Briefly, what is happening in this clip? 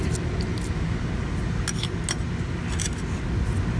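Steady low background rumble outdoors.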